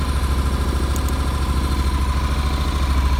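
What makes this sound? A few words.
motorcycle engine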